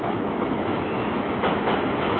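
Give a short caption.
JR Kyushu ED76 electric locomotive hauling a sleeper express into the station: a steady rumble of wheels on rail that grows as it nears.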